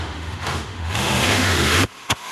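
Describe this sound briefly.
Monster truck engine running hard through a freestyle run, its pitch repeatedly rising and falling as the throttle is worked.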